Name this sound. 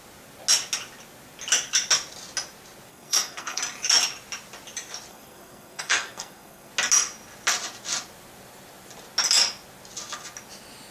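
cat claws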